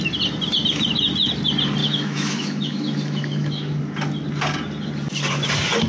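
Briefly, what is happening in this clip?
Baby chicks peeping: a rapid, continuous stream of short high-pitched cheeps. A steady low hum runs underneath.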